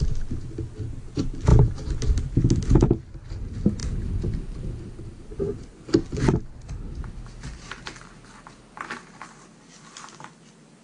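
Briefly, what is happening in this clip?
Handling noise from stripping old cord out of a wooden canoe seat frame: an irregular run of knocks, thunks and rustling, with sharp clicks as the cord is cut with small snips.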